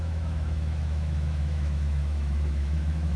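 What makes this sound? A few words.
car engine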